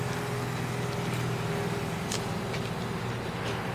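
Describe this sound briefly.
An engine idling with a steady low hum, with a few light clicks over it.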